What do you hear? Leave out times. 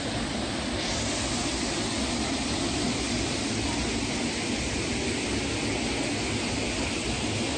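Steady rush of a waterfall.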